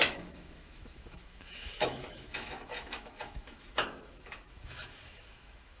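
Handheld resistance spot welder fired in very short bursts on the thin steel of a classic Mini's rear window frame, with a few sharp cracks: the loudest right at the start, others about one and a half and three and a half seconds in, and smaller clicks between. The fires are kept short because longer ones burn holes through the panel.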